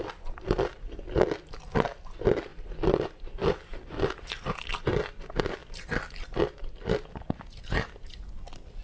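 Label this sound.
chewing ice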